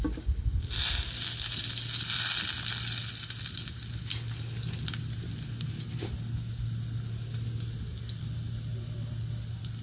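Hot oil sizzling in a wide, shallow metal pan as a skewer of food fries in it. The sizzle flares up loudly about a second in, then settles to a steady, quieter sizzle with scattered crackles and pops.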